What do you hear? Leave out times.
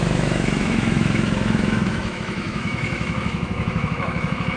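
Small mopeds and step-through motorcycles riding past one after another, their small engines running steadily.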